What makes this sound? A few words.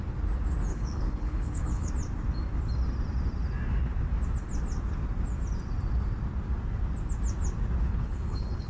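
birds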